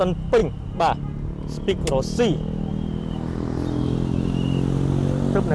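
A vehicle engine running at a steady pitch, growing gradually louder through the second half.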